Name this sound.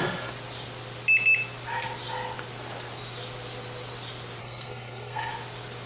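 infrared thermometer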